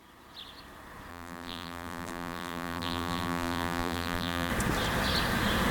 Stumsdorf railroad crossing - passing trains
Railroad, crossing, passing trains, Stumsdorf, shrinking village, post-industrial